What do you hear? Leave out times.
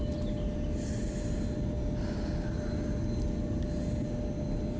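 Steady low rushing noise of flowing river water and wind on the microphone, with a faint constant whine.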